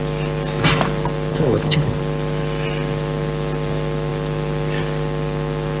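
Steady electrical mains hum from the hall's sound system, with a few brief, faint voices about a half and one and a half seconds in.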